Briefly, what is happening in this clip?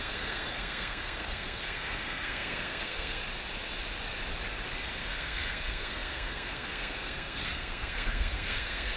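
Surf breaking on a sandy beach, with wind rumbling on the microphone.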